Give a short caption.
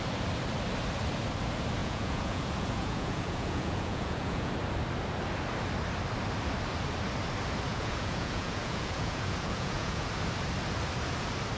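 Steady rushing of a large waterfall and rapids running high, spread evenly from a deep rumble to a hiss.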